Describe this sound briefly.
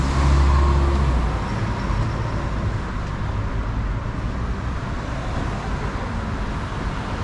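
Street traffic: cars passing along a busy road.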